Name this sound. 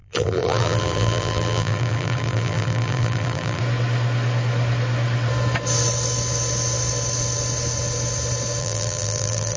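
metal lathe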